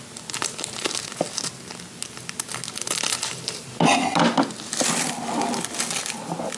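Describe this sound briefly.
Small clear plastic bag crinkling and tearing as it is handled and pulled open by hand.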